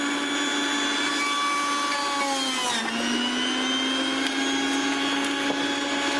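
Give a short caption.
Sujata electric juicer's motor running with a steady whine while vegetables are pushed down its feed chute.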